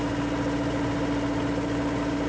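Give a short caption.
Old skid steer's engine idling steadily.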